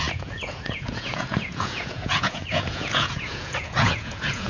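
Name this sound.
dog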